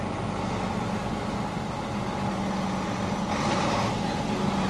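Iveco Trakker tipper truck's diesel engine running as it approaches at the head of a line of trucks: a steady low engine drone, with a brief rush of noise about three and a half seconds in.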